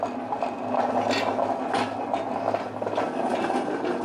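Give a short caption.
A steel engine stand loaded with a bare engine, rolled on its casters across a rough concrete floor: a continuous rattling rumble with scattered metal clicks and knocks.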